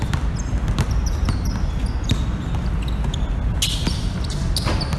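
Basketball being dribbled on an outdoor hard court: a few scattered sharp bounces over a steady low background rumble.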